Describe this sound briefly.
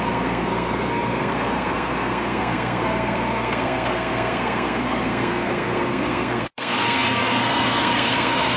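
Steady mechanical running noise with a low hum and a faint steady tone, from a rooftop deck of running refrigeration condensing units.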